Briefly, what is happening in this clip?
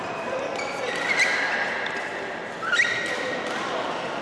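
Badminton rackets striking a shuttlecock in a rally, sharp irregular hits ringing out in a large, echoing sports hall over steady background chatter of players' voices.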